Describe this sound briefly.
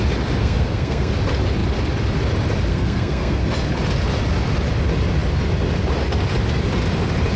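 Loaded covered hopper cars of a freight train rolling past: a steady rumble of steel wheels on the rails, with faint clicking as the wheels cross rail joints.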